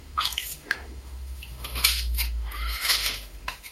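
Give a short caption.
Slate cubes being cleaned: a run of short, irregular dry scratching and scraping strokes against the stone.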